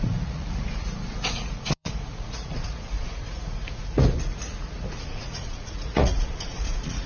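Low room noise with a few scattered knocks and clicks. The loudest knock comes about four seconds in and another about two seconds later.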